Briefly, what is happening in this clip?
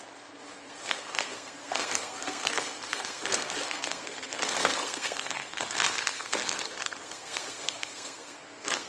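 Plastic snack packets and wrappers crinkling and rustling as they are handled and piled up, with a sharp crackle of the plastic now and then.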